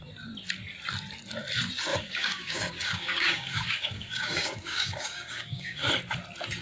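Close-up eating sounds: wet chewing, slurping and lip smacks, with many small irregular clicks, as a man eats boiled snails, herbs and rice.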